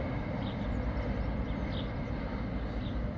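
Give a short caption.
A steady low rumble of distant vehicles.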